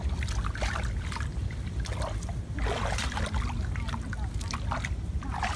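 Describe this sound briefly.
Shallow muddy water being stirred and splashed by hands and a stick while groping for fish, with irregular soft splashes and trickles.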